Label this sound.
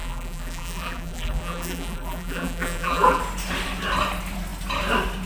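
pig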